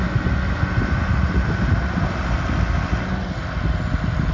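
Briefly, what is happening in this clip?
John Deere 444G wheel loader's diesel engine running.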